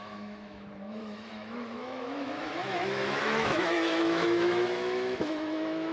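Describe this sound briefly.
Race-car engines at full throttle on a hillclimb. First a Porsche 911 Cup car's flat-six accelerates hard through several quick upshifts.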